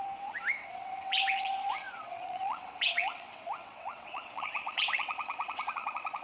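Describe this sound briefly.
Birds chirping and singing: many short rising whistles and calls overlapping.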